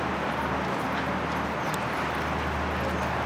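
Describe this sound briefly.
A steady low engine hum under a constant rushing noise, with a few faint ticks.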